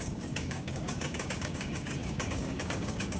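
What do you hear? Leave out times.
Plastic shopping cart rolling over a hard tiled floor: a steady wheel rumble with frequent rattling clicks.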